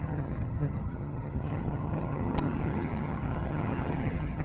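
Steady wind and road rumble from riding a fixed-gear bicycle down a street, picked up by the rider's camera microphone, with car traffic around; the sound swells somewhat in the middle.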